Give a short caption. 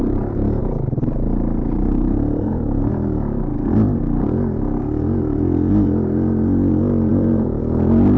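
1986 Maico 500 two-stroke single-cylinder dirt bike engine revving up and down under throttle over and over as it is ridden along rough trail, with clatter and knocks from the bike working over the ground.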